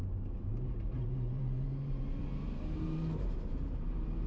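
Nissan Skyline R33's RB25 straight-six engine heard from inside the cabin under way, its note stepping up in pitch twice as it pulls. It sounds smooth rather than rough, running on a new trigger kit with more ignition timing at low revs.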